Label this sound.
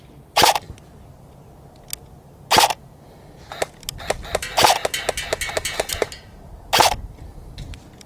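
airsoft gun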